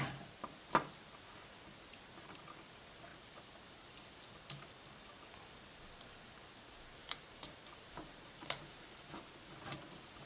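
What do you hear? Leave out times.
Irregular small clicks and taps of a flat-head screwdriver against a plug's terminal screws and plastic body while wires are fastened into it.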